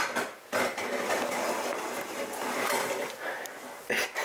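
Kitchen handling noise as shrink-wrapped meat trays are moved on the counter and one is picked up: a few sharp knocks, one about three-quarters of a second in and one near the end, with rustling between.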